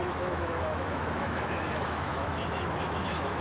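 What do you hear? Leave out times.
Steady freeway traffic noise with an idling vehicle engine's low hum, and indistinct voices of the crew. A few short knocks.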